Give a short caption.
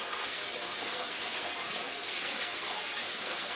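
Water running from a tap into a corner spa bath as it fills, a steady rushing splash.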